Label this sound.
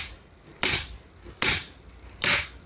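axe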